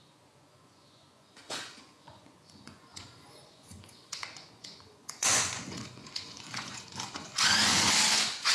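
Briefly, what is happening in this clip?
Small electric screwdriver running in two bursts.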